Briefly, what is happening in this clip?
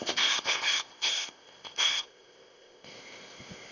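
Hand tools working the rusted end cover of an old electric motor.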